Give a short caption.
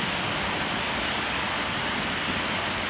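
H0 scale Märklin model train of passenger coaches rolling along the track, its wheels making a steady rushing noise on the rails.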